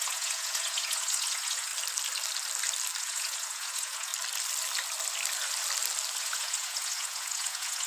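Masala-coated fish pieces deep-frying in hot ghee in a pan: a steady sizzle with fine crackling pops.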